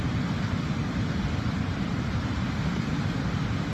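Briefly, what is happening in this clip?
Steady, deep rushing rumble of a waterfall, unchanging throughout.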